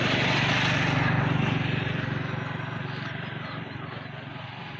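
A motor vehicle passing by, engine hum and tyre noise rising to a peak about a second in and then slowly fading away.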